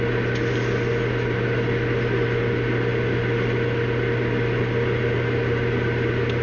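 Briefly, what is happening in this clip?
Steady low electrical or mechanical hum under a hiss.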